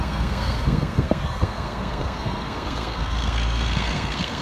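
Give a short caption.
Road traffic.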